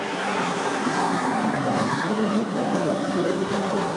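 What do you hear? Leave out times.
A pack of GT3 race cars accelerating hard from a rolling start, many engines running at high revs at once.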